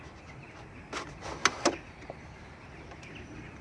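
Plastic milk-carton lantern being lifted off its wooden stake: a few short clicks and scrapes of plastic on wood between one and two seconds in, the loudest two close together.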